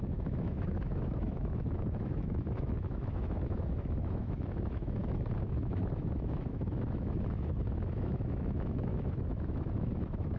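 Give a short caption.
Wind buffeting the microphone over the road and engine noise of a Can-Am Ryker Rally three-wheeler cruising at about 40 mph, a loud, steady rush.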